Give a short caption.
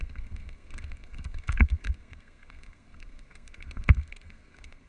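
Mountain bike rolling fast down a loose gravel trail: tyres crunching over the gravel and the bike rattling, with frequent sharp knocks and heavy thuds as it hits bumps.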